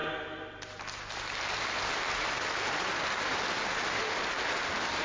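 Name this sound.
applause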